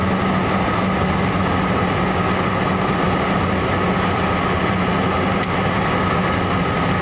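Steady cabin noise of a Learjet 55 on landing approach: its two Garrett TFE731 turbofan engines running, with rushing air, heard as a constant low hum under a steady higher whine.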